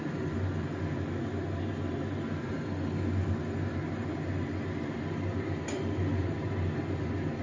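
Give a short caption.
Fish curry simmering in a kadai on a gas burner under a steady hum and hiss.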